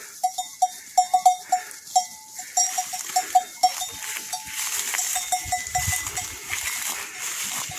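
Bells worn by a flock of sheep and goats clinking irregularly as the animals walk, many short ringing notes overlapping.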